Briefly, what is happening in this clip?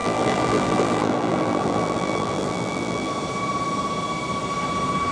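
Boeing 777-300 landing gear being cycled in a gear swing test: a steady high whine of the hydraulic system, with rushing noise that swells and fades as the gear moves.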